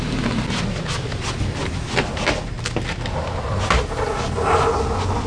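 Vinyl decal being peeled by hand off the side of a Ranger bass boat hull: a few sharp clicks and knocks, the loudest about three and a half seconds in, then a brief drawn-out rasp, over a low steady hum.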